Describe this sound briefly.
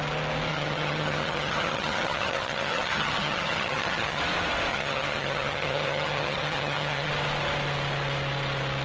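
Heavy motorcycle engine running steadily at high speed under loud wind rush.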